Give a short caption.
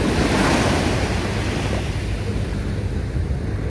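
Small waves breaking and washing up onto a sandy beach.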